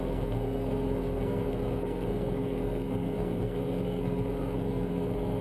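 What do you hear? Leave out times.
Guimbal Cabri G2 helicopter heard from inside the cabin in a low hover: its four-cylinder Lycoming piston engine and rotors running steadily, a constant hum made of several held tones over a rushing noise.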